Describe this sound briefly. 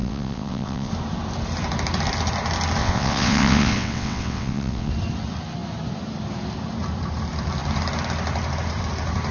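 Diesel engine of a compact track loader running a forestry mulcher head.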